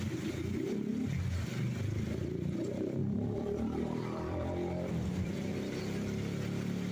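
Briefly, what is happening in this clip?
Light box truck's engine running as it drives past through floodwater, its note shifting in pitch as it passes, over the steady hiss of heavy rain.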